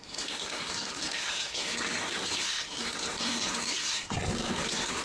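Water running from a tap into a kitchen sink, splashing as things are washed under it, with a louder thump about four seconds in.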